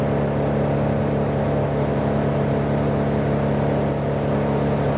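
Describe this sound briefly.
Crane truck's engine running steadily at a constant speed while the crane works.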